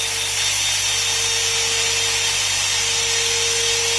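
Compact router on a CNC machine spinning free at a steady speed before it starts cutting, a constant whine with hiss.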